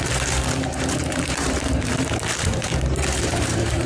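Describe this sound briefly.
Clear plastic wrapping crinkling and rustling as hands turn it over and pull it off, with many small irregular crackles.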